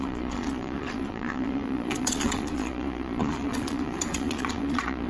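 Crab, lobster and mussel shells knocking and scraping in a frying pan as a spoon stirs them: scattered short clicks over a steady low hum.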